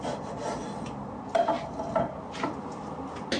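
Kitchen knife cutting raw pork on a wooden chopping board: several sharp knocks as the blade strikes the board, the loudest in the second half, with softer scraping and handling between them.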